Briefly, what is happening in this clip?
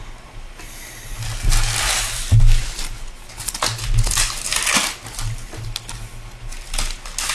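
Plastic pack wrapper crinkling and rustling as trading cards are handled, in irregular bursts.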